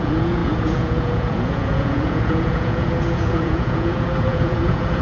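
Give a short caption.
CC 201 diesel-electric locomotive hauling a passenger train slowly toward the listener. Its diesel engine runs with a wavering pitch, and the low rumble grows louder as it nears.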